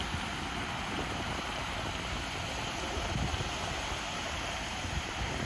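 Steady rushing hiss of fountain jets spraying and falling back onto the lake, with a few low gusts of wind on the microphone.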